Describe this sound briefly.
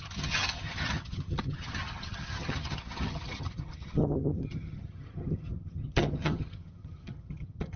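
A foil-covered pan scraping and crinkling as it is slid off the metal grate of a vertical charcoal smoker.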